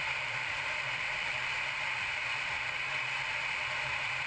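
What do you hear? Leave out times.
Steady road and wind noise from a 2012 Mercedes-Benz C250 Coupe cruising at road speed, an even hiss with no breaks or changes.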